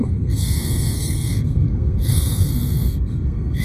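Sand sprayed across the ground in a mock sandstorm, hissing in three bursts of about a second each, over a steady low wind rumble on the microphone.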